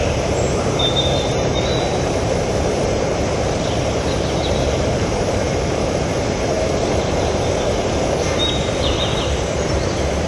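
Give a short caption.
Steady woodland background noise with a few faint, short, high chirps scattered through it.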